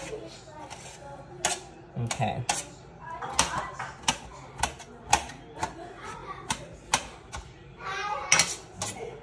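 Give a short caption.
Knife dicing a dill pickle on a metal tray.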